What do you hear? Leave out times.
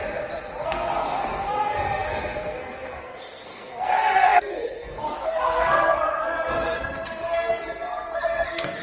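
Players' voices calling and shouting in an echoing sports hall, with a basketball bouncing on the hardwood floor.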